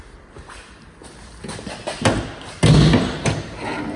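Boot lid of a 1961 DKW F11 being unlatched and lifted open: a few light clicks, then one sharp clunk about three seconds in, followed by a couple of smaller knocks.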